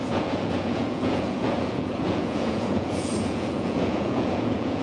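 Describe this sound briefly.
Passenger train running over a steel truss bridge, heard from the coach: a dense, steady rumble and clatter of wheels on the steel span.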